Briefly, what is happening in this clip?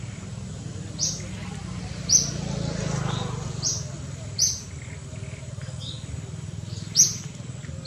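A bird calling.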